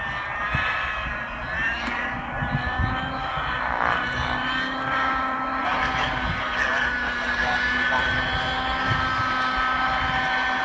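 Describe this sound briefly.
Radio-controlled model helicopter in flight: its engine and rotors give a steady whine whose pitch slowly rises and falls as it flies flips and an inverted hover.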